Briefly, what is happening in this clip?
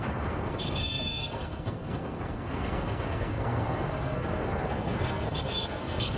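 Yamaha R15 single-cylinder motorcycle engine running at road speed, heavily overlaid by wind rushing over the helmet-camera microphone.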